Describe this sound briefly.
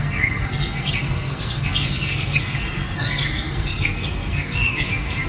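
Small songbirds chirping and trilling continuously, played from a bird-feeder video through a television's speaker, over a steady low hum.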